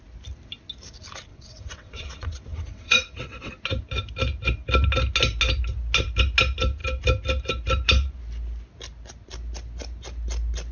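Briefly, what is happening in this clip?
Small rusty parts being scrubbed with brushes in a glass bowl of paraffin: bouts of quick, rhythmic scratchy strokes.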